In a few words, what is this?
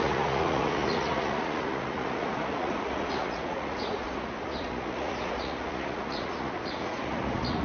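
sparrow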